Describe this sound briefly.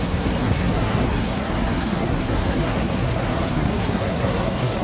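River water pouring over a waterfall: a loud, steady rush.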